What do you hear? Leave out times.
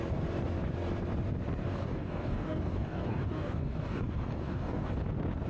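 Steady loud rush of wind on the microphone of a camera riding a Honda Forza 350 scooter at speed, mixed with the scooter's single-cylinder engine and road noise.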